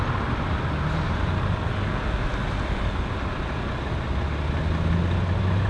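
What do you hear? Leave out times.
Diesel engines of lorry tractor units pulling away and driving past.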